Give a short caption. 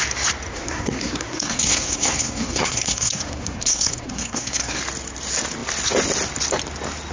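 Keys jangling and gear being handled.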